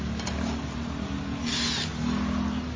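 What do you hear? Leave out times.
Cordless drill boring through a flat steel bar, the motor running steadily under load.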